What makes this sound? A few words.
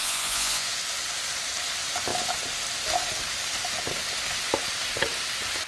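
frying pan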